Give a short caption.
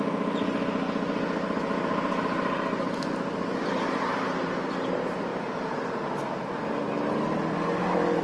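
2000 Chevrolet Corvette's 5.7-litre LS1 V8 running hard as the car is driven through an autocross course, growing fainter as it moves away.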